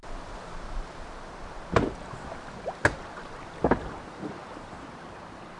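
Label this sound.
canoe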